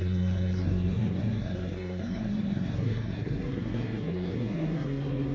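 A steady low machine hum with a droning pitch, which dips slightly and gets a little quieter about two seconds in.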